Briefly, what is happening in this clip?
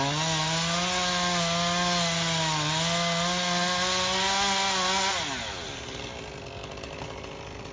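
Gas chainsaw revving to full throttle and cutting into a pine trunk, its pitch sagging a few times as the chain loads in the cut.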